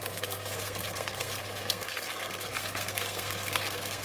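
Red curry sauce with beef and eggplant simmering in a wok, a gentle bubbling and sizzling with small scattered pops, over a steady low hum.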